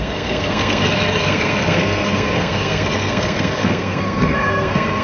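Franke automatic coffee machine running as it dispenses a hot drink into a mug: a steady mechanical hum with a thin, high, steady tone over it.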